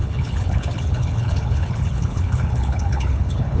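Water being poured from a jug into a bowl: a faint, steady trickle and splash of filling.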